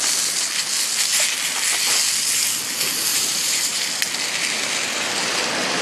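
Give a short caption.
Hot-dog sausages sizzling in a frying pan over an open wood fire, with an occasional sharp crackle or pop from the fire.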